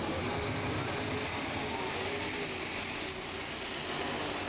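Unlimited super stock pulling tractor's turbocharged diesel engine running flat out under the load of the sled. A high turbo whine finishes climbing just after the start and then holds steady over the engine.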